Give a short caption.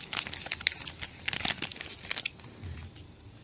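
Foil trading-card booster pack crinkling and tearing as it is opened, with scattered rustles and clicks of cards being handled.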